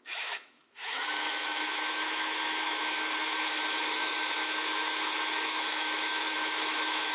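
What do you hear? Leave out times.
Power drill boring out a damaged steel cylinder head bolt head with an oiled twist bit.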